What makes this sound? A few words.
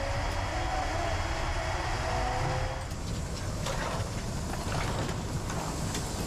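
people mover train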